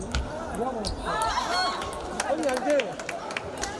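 Table tennis rally: the ball clicking off bats and table in a quick, uneven series of sharp ticks, with voices talking in the background.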